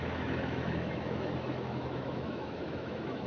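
An engine running steadily at idle, a low hum that eases off about two and a half seconds in, over a steady rushing noise.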